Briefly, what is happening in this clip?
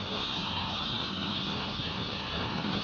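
Diesel engines of a Doosan excavator and a loaded UD dump truck running steadily, a constant low engine drone with no pauses.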